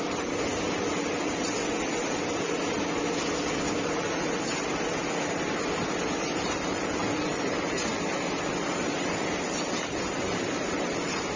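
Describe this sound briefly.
Plastic-film bag-making machinery running in a factory hall.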